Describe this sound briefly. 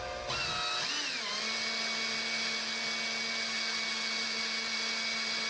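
Electric drill spinning a brass screw loaded with valve grinding compound against a 9mm rifle barrel's muzzle, lapping the crown.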